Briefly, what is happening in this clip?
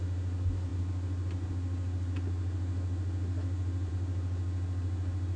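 Steady low hum of room noise, with a few sharp clicks.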